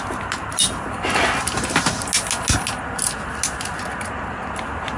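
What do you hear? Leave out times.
Small gas candle lanterns being handled and lit: sharp clicks and light clinks of glass chimneys and metal fittings, a dozen or so scattered through.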